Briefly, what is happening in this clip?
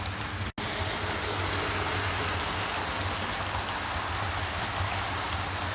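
OO gauge model train, a Bachmann GWR Hall Class locomotive hauling coaches, running along the track: a steady rumble of wheels on rail over a low hum.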